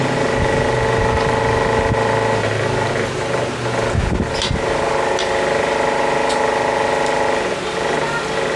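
Steady mechanical hum, several tones held level, with a deeper hum underneath that stops about three seconds in. A few light clicks and one sharper clink come around the middle.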